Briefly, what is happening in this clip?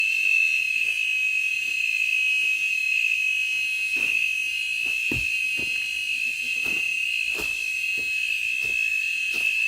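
Scattered light clicks and rustles.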